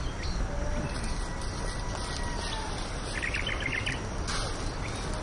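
Outdoor ambience: a steady background hiss with a short, rapid chirping trill about three and a half seconds in and two sharp clicks about a second apart near the end.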